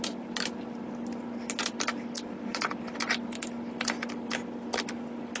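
Blush compacts being clicked open, handled and set down on a tabletop: a string of sharp, irregular clicks and taps.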